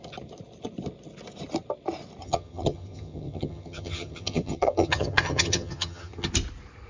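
Scattered clicks, taps and light clatter from a hand working inside the sink opening of an InSinkErator garbage disposal. The clicks come thicker, over a low rumble, in the last two seconds or so.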